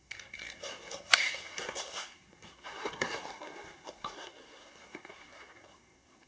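A handheld circle paper punch pressed through cardstock to cut half-circle notches, giving a few sharp clicks (the loudest a little over a second in) among paper rustling and handling.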